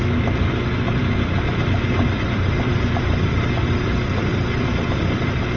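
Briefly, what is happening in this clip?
Metal lathe running steadily, its motor and spindle humming while a cutoff tool cuts a groove into the spinning metal part, with faint light ticks now and then.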